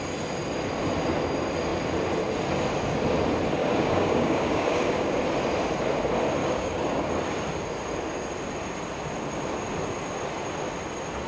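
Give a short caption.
Bombardier R142 subway car running through the tight South Ferry loop curve, heard from inside the car: the rumble of the train with steel wheels squealing on the rails in steady high tones.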